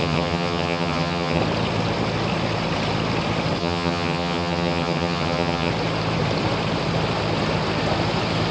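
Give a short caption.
Stream water rushing over rocks, a loud, even wash, with a steady engine hum underneath as a vehicle crosses through the shallow stream.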